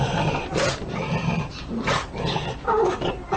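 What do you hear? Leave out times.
Pug pawing at a wooden gate, its claws scraping and tapping on the boards in many short strokes.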